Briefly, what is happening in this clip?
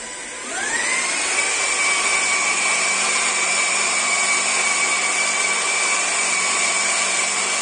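Electric rotary polisher with a foam pad running against car paint.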